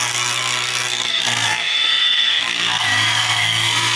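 Angle grinder running and grinding away the fiberglass deck laminate around a hole, to prepare it for a fiberglass patch. It makes a steady motor whine that drops away briefly about two seconds in and wavers in pitch as it bites.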